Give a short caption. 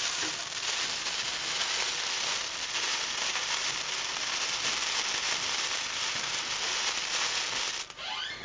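A burning sparkler fizzing and crackling steadily, with a few sharp clicks.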